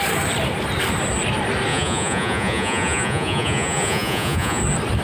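Outdoor ambience: a steady hiss with faint, high-pitched chirps repeating about once a second. A few low bumps come near the end.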